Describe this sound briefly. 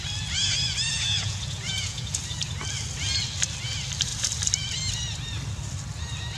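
Young macaques squealing.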